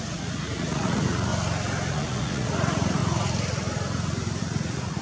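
Low, steady engine hum of a motor vehicle running, a little louder around the middle, over a background hiss.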